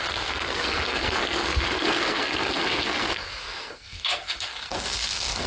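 A steady hiss, then a sudden quieter stretch in which cooking oil is poured in a thin stream into a metal bowl about four seconds in. Near the end a dry rustle starts as flour is tipped in.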